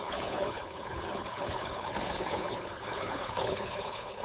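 Water running and splashing during washing: a steady rush that starts abruptly and drops off near the end.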